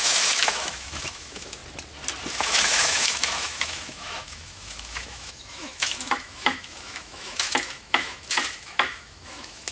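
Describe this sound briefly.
Hand work on timber.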